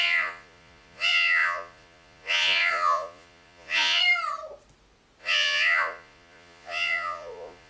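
Siamese cat meowing loudly over and over: about seven long meows, one every second and a half or so, each rising and then falling in pitch.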